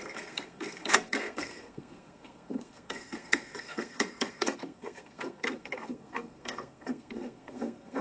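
Threaded headset nut being spun down by hand onto a Razor Crazy Cart steering neck over freshly greased headset bearings: metal threads rasping and clicking in short strokes, about three a second, with a brief pause partway through.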